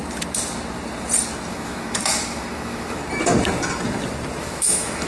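Aluminium crutches tapping and clicking on a hard polished floor as someone walks on them: a few sharp, separate clicks, with a heavier thump and rumble about three and a half seconds in.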